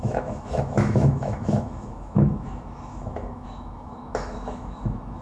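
Rolling pin rolled back and forth over a slice of bread on a metal plate, making short rubbing strokes. They come about three a second at first, then slower, with a few light knocks.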